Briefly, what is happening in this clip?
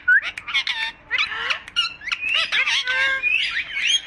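Indian ringneck parakeets chattering: a busy, loud run of short squawks, chirps and whistled glides.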